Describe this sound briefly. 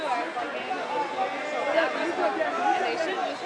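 Crowd chatter in a large hall: many spectators talking at once, their voices overlapping into a steady babble with no single voice standing out.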